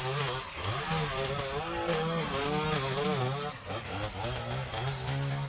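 Gas string trimmer engine running at high throttle, its pitch repeatedly dipping and recovering as the load of thick, tall grass on the line changes. The sound drops suddenly near the end.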